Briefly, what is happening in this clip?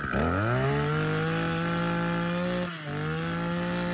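Two-stroke engine of a 23cc Echo (Kioritz) brush cutter.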